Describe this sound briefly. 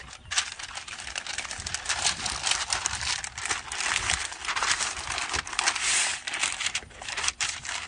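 Pink butcher paper rustling and crinkling in irregular bursts as it is folded and tucked tightly around a rack of ribs by gloved hands.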